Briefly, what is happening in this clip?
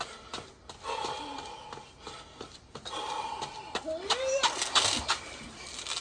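High-pitched voices chattering and calling in the background with no clear words, mixed with scattered short knocks and clatters.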